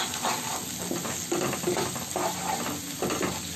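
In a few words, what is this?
stirring pan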